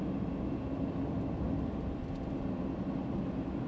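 Steady road and engine noise inside a moving car's cabin: a continuous low rumble of tyres on the road with an even engine hum.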